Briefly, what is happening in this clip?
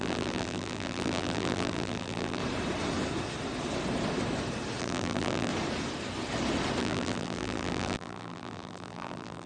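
Cotton carding machine running, making a steady mechanical rattle with a regular pulse as it lays a web of carded cotton onto its winding drum for a quilt batt.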